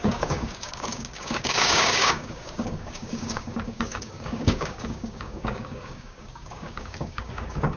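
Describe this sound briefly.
Wire grid panels of a guinea pig cage rattling and clinking as they are handled and joined at the corners, with irregular clicks and knocks as the connectors are snapped on.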